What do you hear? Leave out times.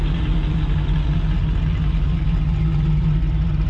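Classic car engines running as cars roll slowly past, a steady low engine sound throughout.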